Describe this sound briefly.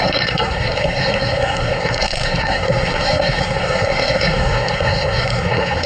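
Mountain bike ride over a muddy gravel track, picked up by a camera mounted on the bike: a steady rumble and hiss of tyres and wind, with frequent sharp knocks and rattles as the bike jolts over the rough ground.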